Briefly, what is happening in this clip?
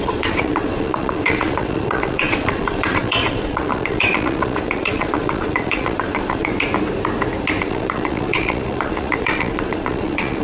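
Fingers tapping on a smartphone's touchscreen right by its microphone.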